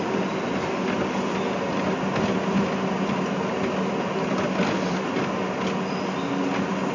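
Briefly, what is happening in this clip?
R62A subway train running through the tunnel, heard from inside the car: a steady rumble of wheels on rail with a low hum and a few faint clicks.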